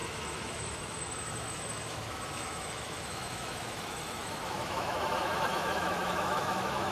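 Steady engine-like vehicle running noise, growing louder and brighter about four and a half seconds in.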